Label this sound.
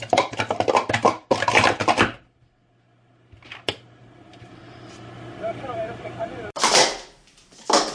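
stacking cups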